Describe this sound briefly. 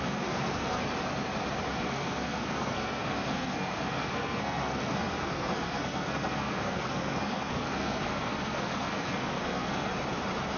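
Helicopter engine and rotor noise heard from inside the cabin, loud and steady, with a thin steady whine over it.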